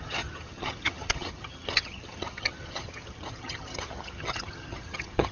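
People chewing food close to the microphone: an irregular scatter of small mouth clicks and smacks.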